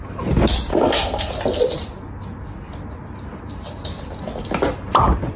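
A quick cluster of knocks and clattering bumps about a second in, then two sharp knocks near the end.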